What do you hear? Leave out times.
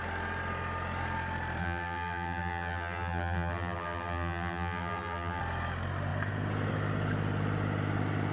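Universal 530 tractor's diesel engine running steadily as it pulls an 11-tine cultivator through the soil.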